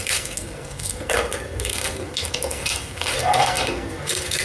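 Soda crackers being put into a glass blender jar: scattered light clicks, taps and crackling as the pieces are handled and land against the glass.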